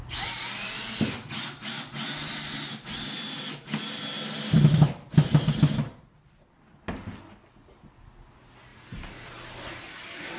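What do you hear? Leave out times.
Cordless drill driving screws into a wooden hearth frame in a run of short start-stop bursts.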